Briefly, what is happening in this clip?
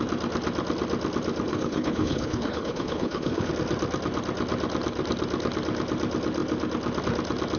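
Janome Skyline S9 sewing machine free-motion stitching, the needle running in a fast, even rhythm whose speed rises and falls a little as the quilt is guided.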